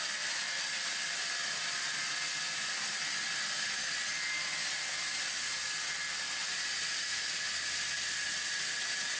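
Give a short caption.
Sawmill band saw running steadily, its blade cutting through timber with a continuous high hiss.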